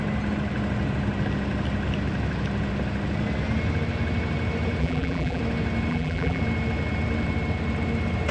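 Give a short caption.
A vehicle engine running steadily.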